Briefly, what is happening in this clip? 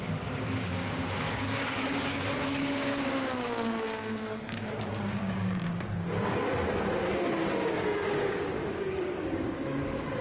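Proton Satria race car's engine running hard as the car passes at speed, its pitch climbing through each gear and dropping at each shift.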